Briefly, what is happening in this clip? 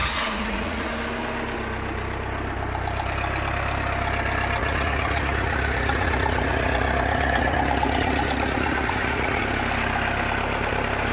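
MerCruiser sterndrive boat engine idling steadily while run on a flushing hose, with cooling and exhaust water splashing out of the outdrive. It is a test run after the exhaust bellows were replaced.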